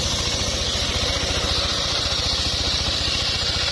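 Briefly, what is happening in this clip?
Homemade table circular saw ripping timber: the blade cuts steadily through the wood over the drone of the saw's drive running continuously.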